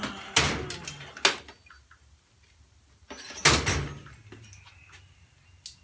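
A few sharp knocks and clanks in a workshop as metal parts and tools are handled during assembly. The loudest comes about three and a half seconds in and rings briefly.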